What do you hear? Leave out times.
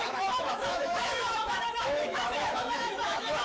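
A man and a woman praying aloud at the same time, their voices overlapping, loud and without a pause.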